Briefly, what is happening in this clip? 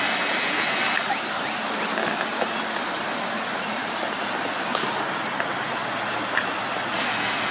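An insect calling in a high, evenly pulsed note over a steady outdoor hiss, with a few sharp clicks now and then.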